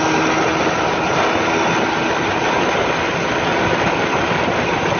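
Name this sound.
outboard motor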